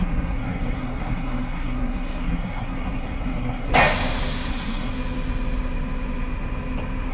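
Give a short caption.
Inside the cab of a Siemens Combino tram: a steady low rumble with a constant electrical hum.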